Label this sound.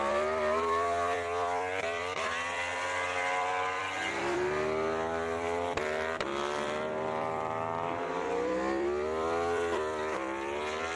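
motorcycle engine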